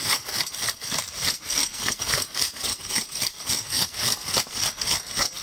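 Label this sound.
bottle caps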